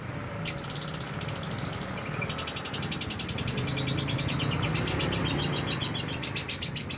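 Caged lovebird chattering: a single sharp chirp, then from about two and a half seconds in a long unbroken run of very rapid high chirps, over a low steady hum.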